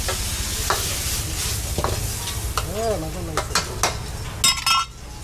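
Seafood sizzling in a wok as it is stir-fried, with a metal spatula scraping and knocking against the pan several times. A ringing metal clang about four and a half seconds in.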